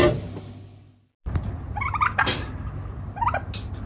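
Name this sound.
turkey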